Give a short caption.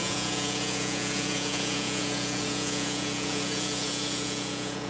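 YM3000 grass chopper running on its small engine, loud shredding as cassava stems and leaves are fed into the cutter.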